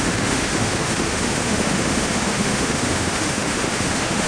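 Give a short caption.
Wind rushing through the open cockpit and rigging of a Boeing Stearman biplane in flight, over the steady running of its radial engine.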